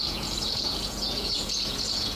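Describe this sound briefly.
Birds chirping: many short, high chirps overlapping without a break.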